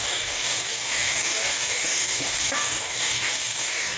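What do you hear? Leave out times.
Shredded king trumpet mushrooms frying in hot oil in a stainless steel skillet.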